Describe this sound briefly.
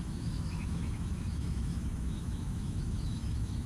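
Outdoor ambience.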